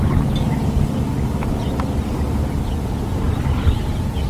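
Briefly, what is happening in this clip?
Birds chirping in short repeated calls over a steady low rumble, with a few sharp clicks.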